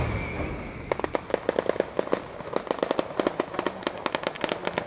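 Daytime fireworks battery in the San Severo style (batteria sanseverese). The rumble of a big ground-level blast dies away and a high whistle fades out. Then, from about a second in, comes a rapid, irregular string of sharp firecracker bangs, several a second.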